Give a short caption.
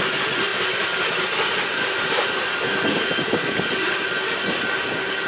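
A long string of coal gondola cars rolling past, with the wheels clacking over the rail joints and a steady high wheel squeal running through the passing train.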